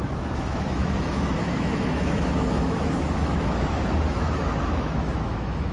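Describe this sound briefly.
Kawasaki Z900RS's inline-four engine idling steadily through a Yoshimura hand-bent one-piece exhaust.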